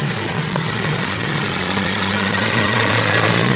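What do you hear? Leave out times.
Suzuki Samurai jeep's engine running as it drives over snow.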